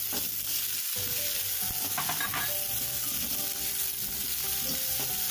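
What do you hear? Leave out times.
Sliced capsicum and onion sizzling in hot oil in a metal kadhai, stirred with a spatula. The hiss is steady, with a number of short scrapes and knocks of the spatula against the pan.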